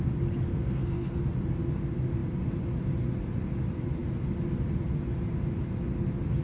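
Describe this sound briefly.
Jet airliner cabin noise with the engines at low taxi power: a steady low rumble with a constant hum, heard through the cabin wall.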